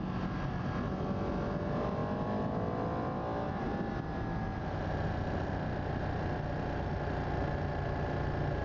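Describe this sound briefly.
Ducati 959 Panigale's Superquadro L-twin engine under way on the road.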